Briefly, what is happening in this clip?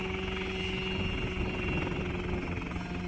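Homemade light helicopter running on the ground: a steady engine drone with a fast low pulsing from the turning main rotor.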